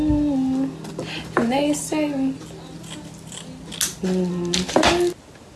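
A woman humming a tune in a few short held notes, then near the end two sharp snips of scissors cutting a strip of plaster bandage, the second the loudest.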